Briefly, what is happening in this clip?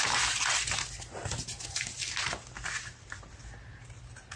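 Paper rustling and crinkling as a strip of old ledger paper is handled and folded around a paper envelope, with scissors snipping through the paper and a few sharp clicks.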